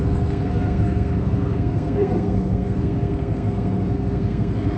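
A steady mechanical hum with several held tones over a low rumble.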